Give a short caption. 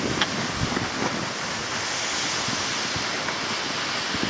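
Skis sliding downhill over snow, with a steady rushing hiss and wind noise on the microphone.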